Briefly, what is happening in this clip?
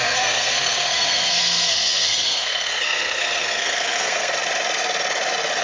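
Miter saw with a diamond blade cutting ceramic tile in quick plunge cuts. It runs continuously, and its whine sags and recovers several times as the blade is pushed down into the tile.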